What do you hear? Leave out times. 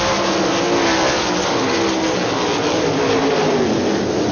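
Winged 410 sprint cars racing on a dirt oval, their 410-cubic-inch V8 engines running hard with the pitch rising and falling again and again.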